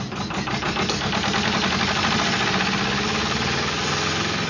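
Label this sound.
engine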